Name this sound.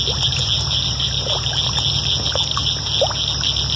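frogs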